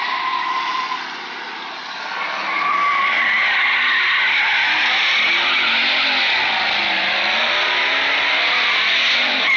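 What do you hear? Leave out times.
Pickup truck doing donuts: its engine revs up and down while the rear tires squeal and skid on the asphalt.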